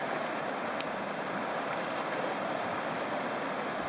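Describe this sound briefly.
Shallow river running fast over a cobble riffle close by: a steady, even rush of water.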